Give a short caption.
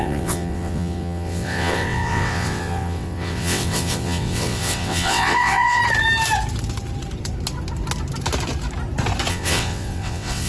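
Rooster crowing several times.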